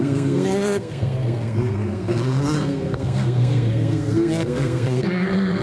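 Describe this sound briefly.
Off-road race buggy and UTV engines revving hard, the pitch climbing and dropping again and again as the drivers work the throttle over the dirt course.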